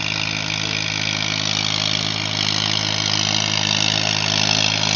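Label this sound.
tractor engine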